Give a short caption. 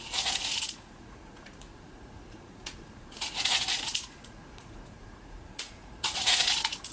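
Chocolate chips rattling and clattering in about seven short bursts as they are shaken out and sprinkled over piped meringue.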